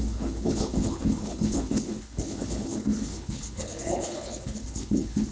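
Handwriting: a writing tool scratching in many short, faint, irregular strokes.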